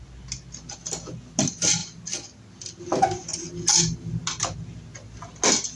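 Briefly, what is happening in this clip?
Irregular small metal clicks, ticks and scrapes of a screwdriver working a light switch's screw terminals as the wires wrapped around the screws are taken off.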